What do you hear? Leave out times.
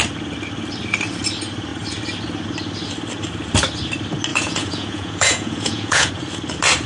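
Metal clanking and rattling from a scrap electric motor being taken apart with hand tools.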